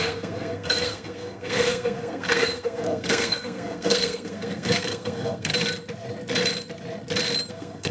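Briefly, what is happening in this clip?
Power hacksaw cutting a block of wrought iron from a wagon axle.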